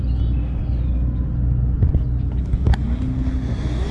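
Steady low motor hum from a bass boat, with two sharp clicks about two and three seconds in.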